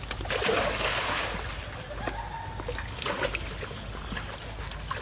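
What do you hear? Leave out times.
Water splashing and sloshing as macaques swim and move about in a pool, with a series of louder splashes.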